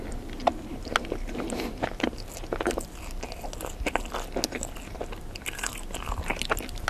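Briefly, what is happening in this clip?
Close-miked bites and chewing of a pink-glazed, sprinkle-topped doughnut, with soft crunches and many small sharp mouth clicks and crackles, several bites in succession.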